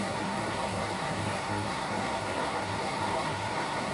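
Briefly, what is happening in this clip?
Milling machine running steadily while a freshly resharpened endmill takes a side cut in a metal block with its side flutes.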